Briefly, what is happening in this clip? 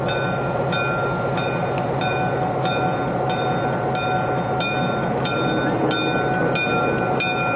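MLW-built Alco diesel locomotive passing slowly with a train of hopper cars, its engine and wheels rumbling steadily on the rails.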